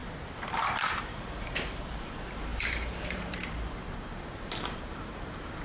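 Large plastic Mega Bloks First Builders blocks being handled and snapped together: a brief clatter about half a second in, then a few sharp separate clicks.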